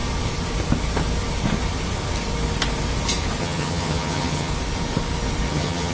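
Steady drone of a ship's engine-room machinery running, with a steady hum of two tones under it. A few light clicks in the first half as a bearing puller is turned on the motor shaft.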